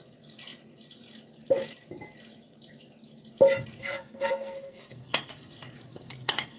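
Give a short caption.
Kitchen knife chopping garlic cloves on a plastic cutting board.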